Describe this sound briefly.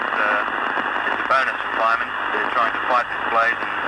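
A man's voice speaking over a crackly telephone line, thin and hard to make out, with a steady hiss of line noise behind it.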